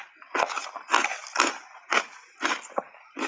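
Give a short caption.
Crunching and chewing of refrozen shaved ice coated in matcha powder.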